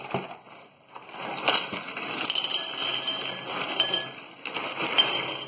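Shreddies wheat squares poured from the box into a ceramic bowl: a dense patter of small clinks that starts about two seconds in and runs for several seconds.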